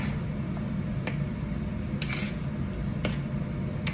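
Metal utensil clicking and scraping against a plate as cooked chicken pieces are pushed off it into a skillet. There are several sharp clicks about a second apart and a short scrape about halfway, over a steady low hum.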